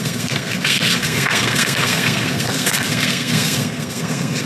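Paper rustling and being leafed through at a lectern: scattered soft clicks and rustles at irregular intervals over a steady low room hum.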